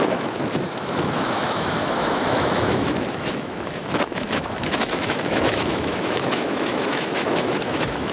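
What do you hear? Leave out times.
Storm-driven wind and choppy harbor water slapping around docks and pilings, a steady rushing noise with wind buffeting the microphone.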